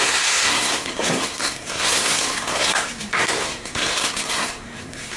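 Clear plastic bag crinkling as it is handled and a wiring harness is pulled out of it, with a few short sharp clicks along the way.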